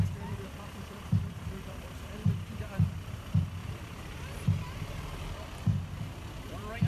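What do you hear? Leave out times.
A bass drum beating a steady march time.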